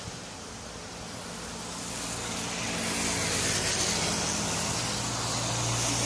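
Road traffic on rain-wet asphalt: a steady hiss of tyres on the wet road. Over the second half a heavy vehicle's engine drone grows louder as it approaches.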